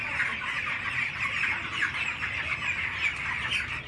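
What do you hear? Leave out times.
A flock of young broiler chickens peeping and cheeping without pause, many calls overlapping into one continuous chorus.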